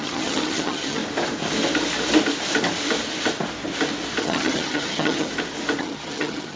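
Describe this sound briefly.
1967 Tube Stock destination blind winding on its rollers, its mechanism giving a continuous run of small ticks and clicks.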